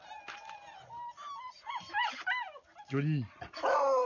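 Beagles whining and yipping in high, bending cries, then breaking into a loud bay near the end.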